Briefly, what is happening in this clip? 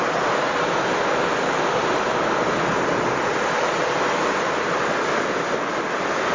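Steady rushing noise of wind and water on the open top deck of a car ferry under way, with no distinct events.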